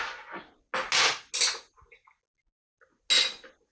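A kitchen knife cutting a lemon on a cutting board and utensils being handled: about five short knocks and clatters, the loudest about a second in, then a last one near the end.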